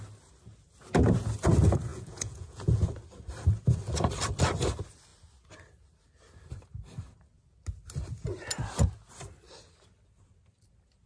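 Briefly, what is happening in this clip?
A hard plastic sled knocking and scraping against the ground as it is pushed down over a trapped bobcat.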